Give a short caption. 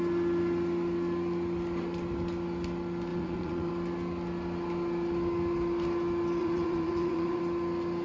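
Corley circle sawmill running.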